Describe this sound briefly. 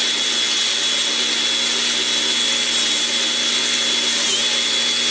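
Angle grinder running steadily while a painted steel tube is pressed and turned against its abrasive wheel, grinding the paint down to bare metal.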